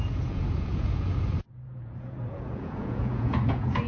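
A motor vehicle engine idling, a steady low rumble, cuts off abruptly about one and a half seconds in. A quieter low hum follows and slowly grows, with faint voices near the end.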